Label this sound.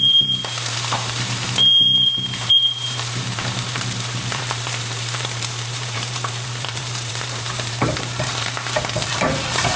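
smoke alarm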